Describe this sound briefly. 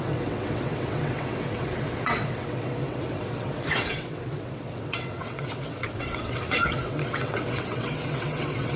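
A metal spoon stirring and clinking against steel cookware.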